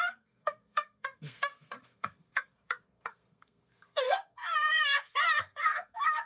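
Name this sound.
laughter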